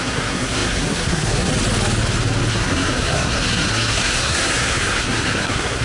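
A motor vehicle's engine hums past close by, growing louder to a peak about two seconds in and then easing off, over a steady hiss of rain on the street.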